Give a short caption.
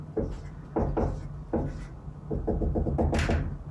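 Dry-erase marker writing on a whiteboard: scattered taps and short strokes of the marker tip.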